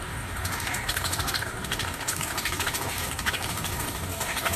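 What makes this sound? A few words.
rooster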